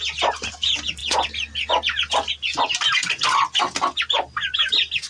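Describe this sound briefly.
Chickens clucking with many short, high calls.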